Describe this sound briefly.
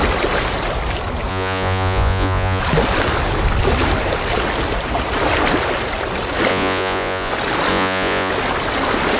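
Steady rush of running water, like a stream.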